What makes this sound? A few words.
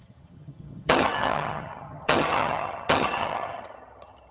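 pistol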